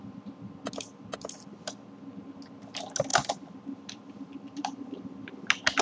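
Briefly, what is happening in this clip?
Computer keyboard keys being pressed in scattered small clusters, a few sharp clicks at a time, over a faint steady hum.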